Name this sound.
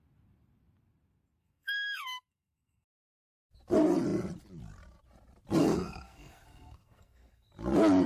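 tiger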